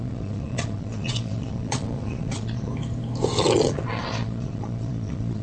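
Eating sounds: chewing, a few sharp spoon clicks against a stone bowl, and a short, louder slurp of samgyetang broth about three seconds in.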